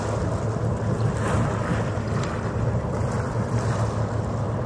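Steady low engine drone of a passing harbour ferry, with a rough rush of wind and water noise.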